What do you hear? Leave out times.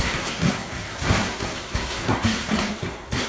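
Rapid-fire shots at a Pop-A-Shot basketball arcade game.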